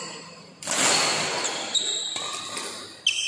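Badminton rally: three sharp racket strikes on the shuttlecock about a second apart, each ringing in the large hall, with short high squeaks of court shoes on the floor.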